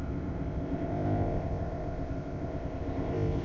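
Lexus NX 300h hybrid's petrol engine running under acceleration in sport mode, a steady drone over low road rumble, heard from inside the cabin.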